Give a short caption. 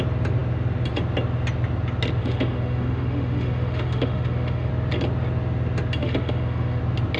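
A heavy engine idling steadily, with frequent sharp metallic clicks and taps of spanners working the shock absorber's mounting bolts.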